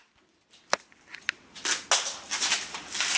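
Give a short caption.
A plastic mailer package being pulled and torn open by hand.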